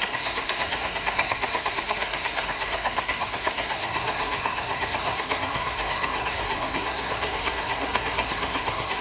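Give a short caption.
Stuart Turner No1 vertical single-cylinder steam engine running on compressed air: a rapid, even chuffing of exhaust beats with a steady air hiss.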